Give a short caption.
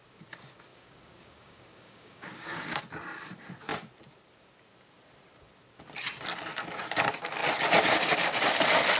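LEGO set box opened and its contents taken out. Sealed plastic bags of LEGO bricks rattle and crinkle, and paper instruction booklets slide and rustle.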